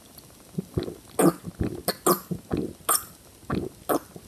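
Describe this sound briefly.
A man gulping carbonated soda straight from a plastic bottle.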